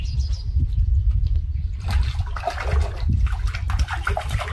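A hooked tilapia thrashing and splashing at the water surface as it is reeled in, the splashing starting about one and a half seconds in, over a steady low wind rumble on the microphone.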